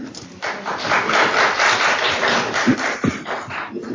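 Audience applause: a few seconds of many hands clapping, starting about half a second in and thinning out near the end.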